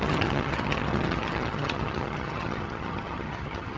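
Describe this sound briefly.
Steady rain falling.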